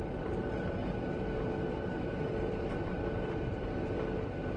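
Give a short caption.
Cabin noise of a Boeing 737 on the ground, its CFM56 turbofan engines running at idle thrust with a steady hum and a constant whine. The engine pitch does not rise, so this is taxiing or holding rather than the take-off roll.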